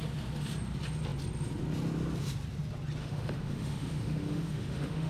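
Steady low motor drone, with a few light knocks and clicks scattered over it.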